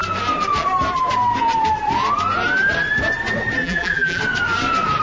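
Siren wailing: a slow falling sweep, a quick rise about one and a half seconds in, then another slow fall, with a steady low beat about twice a second underneath.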